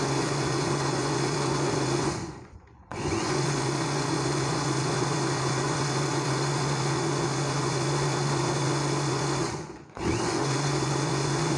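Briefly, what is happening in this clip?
Electric countertop blender running, chopping bitter melon with sugar and water into juice.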